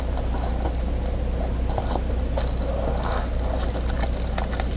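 Clear plastic wrapping of a diamond painting canvas crinkling and rustling as it is handled and laid flat, with scattered light clicks and taps. A low steady hum sits underneath.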